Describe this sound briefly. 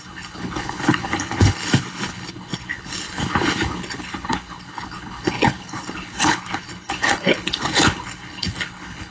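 Unboxing of Soundcore Life Q30 headphones: the packaging and the headphone carrying case are handled, giving scattered sharp clicks and taps with short stretches of rustling.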